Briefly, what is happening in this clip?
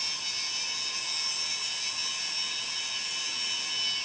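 Steady high-pitched mechanical whir and hiss from a small motor, with a few faint clicks.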